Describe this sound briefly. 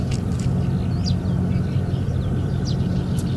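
Small birds chirping in short, quick clusters on and off, over a steady low hum of outdoor background noise.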